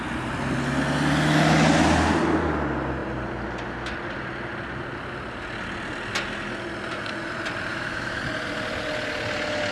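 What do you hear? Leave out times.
Road vehicles driving across a reopened level crossing.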